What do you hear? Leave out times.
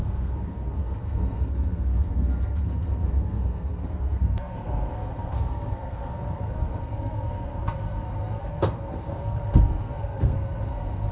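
Moving SRT CNR sleeper carriage, heard from inside the cabin: a continuous low rumble of the running train.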